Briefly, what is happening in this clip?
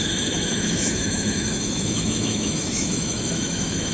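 A night chorus of crickets and other insects.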